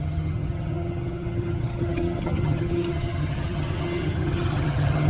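JCB 8055CTS mini excavator's diesel engine running steadily, swelling louder for a moment about two seconds in, with a whine over it that comes and goes.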